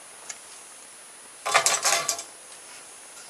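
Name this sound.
rattle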